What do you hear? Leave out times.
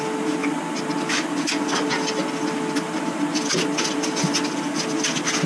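Hands sorting sandpaper sheets and sanding pads on a cluttered workbench.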